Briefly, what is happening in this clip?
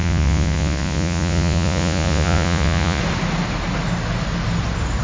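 Heavy diesel truck engines running as trucks drive past at low speed, a deep steady engine note with road noise.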